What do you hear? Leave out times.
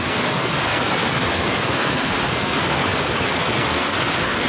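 Steady, loud din of textile mill machinery: a dense, even rushing clatter with no pauses or changes.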